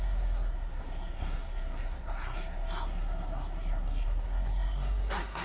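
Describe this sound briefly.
Parade vehicles going by.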